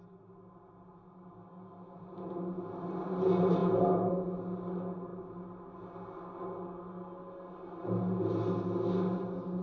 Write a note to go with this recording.
The Tancarville bridge, recorded with contact microphones. This is the inside life of this bridge, and especially the two huge cables which prop the bridge structure.